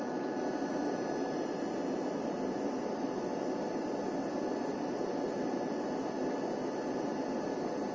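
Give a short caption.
Embraer 145 in flight, heard from inside the cabin: the steady drone of its rear-mounted Rolls-Royce AE3007 turbofans and rushing air, with several constant whining tones on top.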